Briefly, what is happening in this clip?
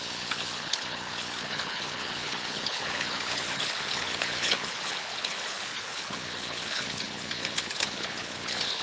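Cyclo-cross bikes riding over grass: tyre and drivetrain noise with scattered sharp clicks over a steady outdoor hiss.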